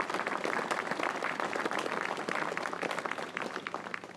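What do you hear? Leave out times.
A large crowd applauding, many hands clapping at once.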